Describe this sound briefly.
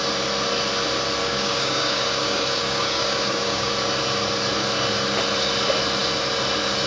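Flame-heated cotton candy machine running steadily: the spinning head's motor hums with a steady tone under a constant hiss, as floss spins out of the head.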